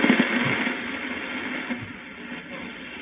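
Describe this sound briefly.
1952 Philco Transitone 52-542 AM tube radio giving off hissing static from its speaker while the dial is tuned between stations.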